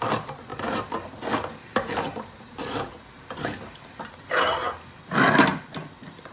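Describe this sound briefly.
Handheld manual can opener cutting around a tin can lid: a string of short rasping, grinding clicks as the crank is turned.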